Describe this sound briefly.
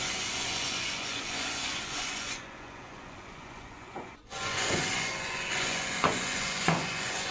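Corded electric drill running and boring into a small wooden block.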